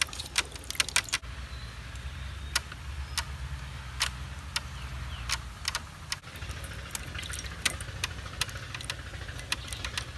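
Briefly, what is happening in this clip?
Hand-turned stone mill grinding rice into batter: a steady low grinding rumble with many sharp clicks and taps from the turning stone and its wooden handle.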